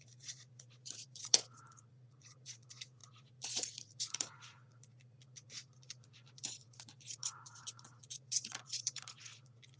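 Folded printer-paper 3D origami units rustling and scratching as they are slid and pressed into the rows of a paper model, many short scratchy rubs with a sharper click about one and a half seconds in. A low steady hum sits underneath.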